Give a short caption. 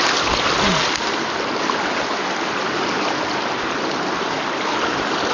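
Shallow mountain river rushing and splashing over rocks and boulders: a steady, close rush of water.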